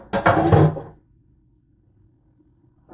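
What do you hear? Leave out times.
Handling noise.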